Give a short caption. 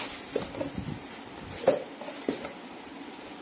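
Thin plastic packaging bag rustling and crinkling while a pop-up toaster is unwrapped and lifted out of its cardboard box. Handling knocks come through.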